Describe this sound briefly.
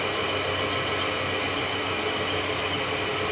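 Steady low hum with an even hiss: room tone.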